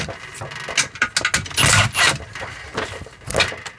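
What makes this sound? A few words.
impact driver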